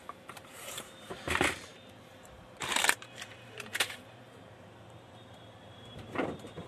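Handling noise: short rustling and scraping sounds, about half a dozen, the loudest around one and two and a half seconds in, over a faint steady hum.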